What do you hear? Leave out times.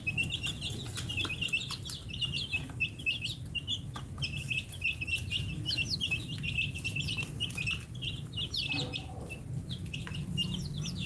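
A flock of young chicks peeping without a break, many high chirps overlapping, over a low steady hum.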